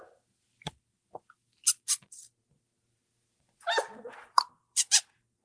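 Five-week-old German Shorthaired Pointer puppy giving a few brief, faint squeaks and whimpers, with soft clicks in between. The sounds come in short, scattered bits, with a small cluster about three and a half seconds in.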